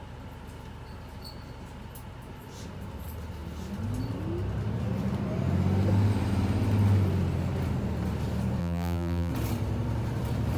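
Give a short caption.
Isuzu Erga city bus's four-cylinder turbodiesel idling while stopped, heard from inside the cabin.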